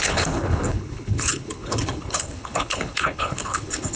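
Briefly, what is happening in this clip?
A puppy chewing and smacking its lips as it eats bites of food off a fork: faint, irregular soft clicks and smacks.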